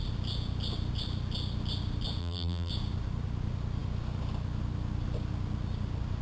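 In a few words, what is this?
insect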